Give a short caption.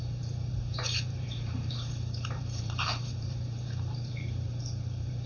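Hands handling a paper playing-card box.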